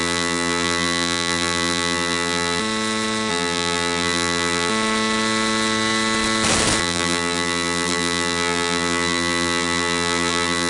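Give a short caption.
Steady electrical hum with many evenly spaced overtones and a hiss of static, from the audio channel of an analog FPV video link.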